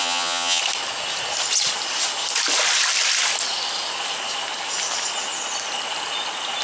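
A magnet-fishing magnet on its rope splashing in canal water: one brief splash with a sharp start about two and a half seconds in that fades within a second, after a few quick clicks about half a second in.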